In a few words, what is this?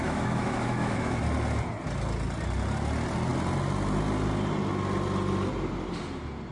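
tractor engine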